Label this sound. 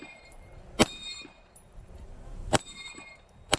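gunshot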